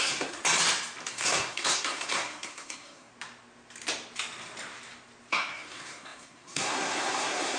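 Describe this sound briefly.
Vinyl wrap film crackling as a squeegee scrapes over it, in sharp bursts.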